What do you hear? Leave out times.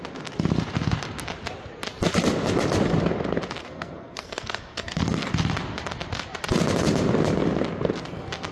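Aerial fireworks firing in a continuous barrage: a rapid run of sharp bangs and bursts.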